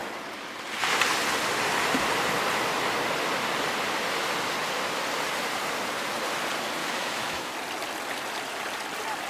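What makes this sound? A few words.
ocean waves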